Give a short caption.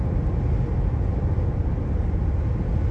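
Steady low rumble of a car driving at highway speed, heard from inside the cabin: tyre, road and engine noise.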